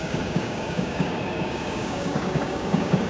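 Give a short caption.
JR Yokohama Line E233-series electric train running close past a platform: a loud rumble with a steady motor whine and repeated clicks of the wheels over rail joints.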